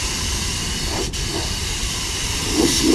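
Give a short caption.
Steady compressed-air hiss of a gravity-feed paint spray gun laying down a coat of clear.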